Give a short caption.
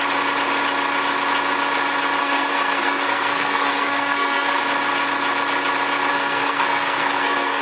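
South Bend metal lathe running at low speed, turning down the shank of a steel drill bit: a steady machine hum and whine from the motor and drive, holding several steady tones with no change.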